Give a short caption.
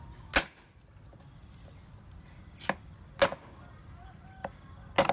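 Heavy long-bladed chopper hacking at a pork leg bone on a round wooden chopping block: about eight sharp chops, irregularly spaced.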